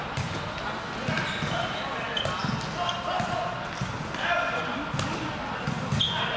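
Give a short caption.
Indoor volleyball game: players' voices calling out and the short sharp smacks of the ball being hit, echoing in a large gym.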